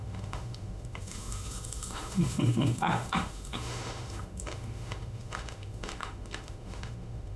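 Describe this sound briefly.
Magic Pops popping candy crackling in a mouth, heard through an earphone microphone held at the lips.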